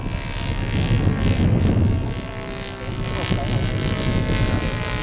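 Saito FA-200R3 three-cylinder four-stroke glow radial engine of a model racer plane in flight, a steady propeller drone overhead. It fades a little about halfway through, then grows louder again.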